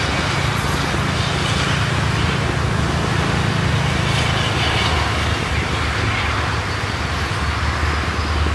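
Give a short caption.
A steady low rumble with wind noise on the microphone.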